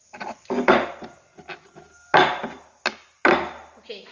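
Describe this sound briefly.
Upturned cups being moved about and set down on a wooden table.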